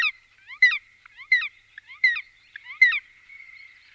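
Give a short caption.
Male black woodpecker calling.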